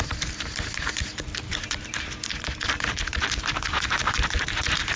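Garden trowel stirring and scraping wet potting mix of compost, perlite and sand in a plastic bucket: a quick, irregular run of gritty scrapes and clicks.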